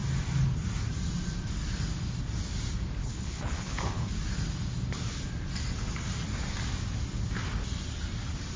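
Aerosol spray paint can hissing in a run of short strokes, each a second or so long with brief breaks between, as sketch lines are sprayed onto a wall.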